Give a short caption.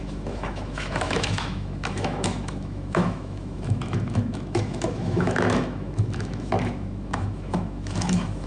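A notebook and pens handled on a desk: the notebook set down and its cover and pages opened, pens laid on the paper, giving scattered taps, knocks and short paper rustles.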